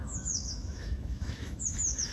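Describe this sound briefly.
A small songbird calling.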